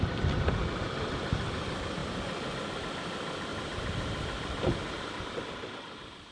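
Steady road and engine noise inside a moving car's cabin, with a few small knocks, fading out to silence about six and a half seconds in.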